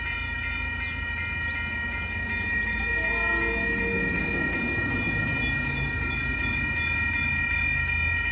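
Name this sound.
crossing bell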